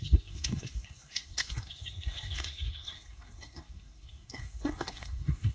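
Wet squelching and splashing of bare feet and hands moving through shallow muddy water, in irregular knocks and sloshes. An insect chirps in the background in quick pulses.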